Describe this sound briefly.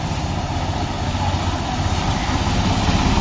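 Small engines driving through a flooded road.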